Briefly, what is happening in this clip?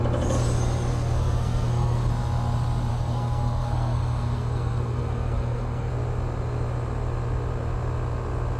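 Trane XE1000 Weathertron heat pump outdoor unit running with a steady low compressor hum.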